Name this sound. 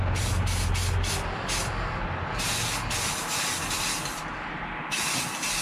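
spray paint can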